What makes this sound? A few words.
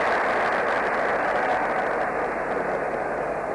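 crowd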